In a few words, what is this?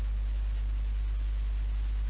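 electrical hum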